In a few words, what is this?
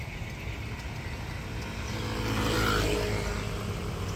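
motor scooter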